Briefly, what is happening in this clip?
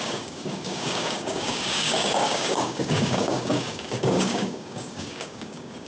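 Cardboard being handled: box flaps folded back and a boxed subwoofer pulled out of its shipping carton, with repeated scrapes, rubs and knocks of cardboard on cardboard.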